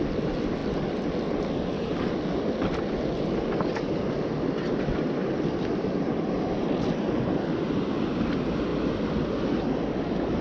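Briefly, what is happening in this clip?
Fast river water rushing over a rocky riffle: a steady, even rush, with a few faint clicks.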